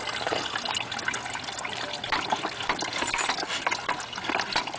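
Crab apple juice trickling and dripping out of a homemade wooden cider press, with irregular sharp ticks that come more often from about two seconds in.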